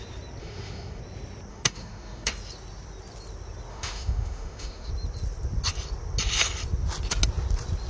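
Small hatchet chopping into gravelly sand: a couple of sharp knocks, then a quicker, irregular run of them from about three and a half seconds in.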